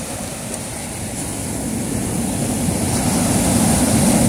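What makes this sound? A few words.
surf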